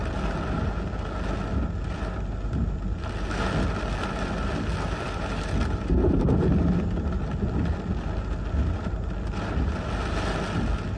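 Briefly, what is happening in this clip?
Heavy rain and gusting wind of a severe thunderstorm, heard from inside a vehicle: a steady low rumble.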